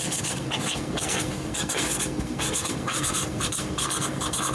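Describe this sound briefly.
Felt-tip marker writing on lined notebook paper.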